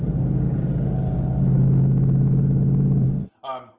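A super loud car exhaust held at one steady low note with a fast pulsing drone, running for about three and a half seconds and then cutting off suddenly.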